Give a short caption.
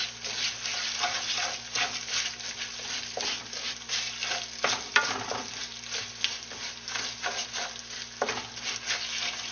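Risotto rice frying in hot olive oil with onions, garlic and pine nuts in a nonstick frying pan: a steady sizzle, broken by the scrape of stirring and by more rice poured into the pan from a measuring cup. The rice is being toasted in the oil before any liquid goes in.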